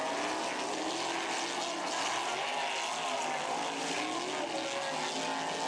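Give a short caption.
A pack of winged sprint cars racing on a dirt oval, their V8 engines running hard together, the engine notes continually rising and falling as the cars pass and accelerate.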